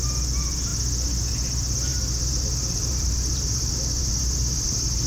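Cicadas singing in a steady, unbroken high drone, over a steady low rumble.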